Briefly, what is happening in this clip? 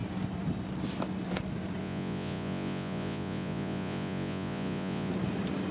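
Winch running steadily as it pulls a steel cable strand into a cable-stayed bridge stay's guide pipe.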